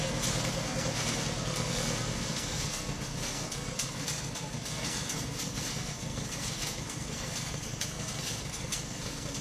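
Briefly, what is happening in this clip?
1941 Farmall H's four-cylinder engine running steadily, driving a PTO-powered Gehl corn chopper.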